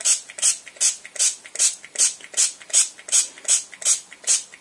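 Pump-spray bottle of low-calorie cooking oil pressed over and over, a short hiss of spray with each press, in a steady rhythm of about two and a half squirts a second.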